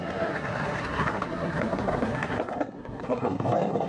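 Skateboard wheels rolling on a concrete sidewalk: a steady rumble broken by sharp clacks as the wheels cross the joints between slabs. The rumble drops away briefly about three seconds in.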